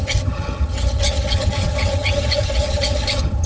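Ink blending brush rubbed over a stencil on cardstock: soft, irregular scrubbing strokes.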